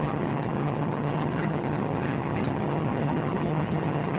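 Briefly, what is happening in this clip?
Semi-truck engine droning steadily at highway speed, heard inside the cab over tyre and road noise, with light rattles.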